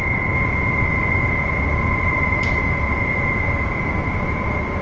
Wind harp test in bunker on Hawk Hill, Headlands CA
testing a wind harp arrangement in the long bunker under Hawk Hill. The view from here is great!
United States of America